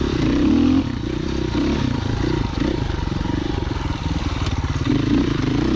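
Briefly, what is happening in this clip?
Husqvarna FE 501 single-cylinder four-stroke enduro motorcycle engine running under way, its pitch rising and falling again and again as the throttle opens and closes, with scattered knocks and clatter from the bike.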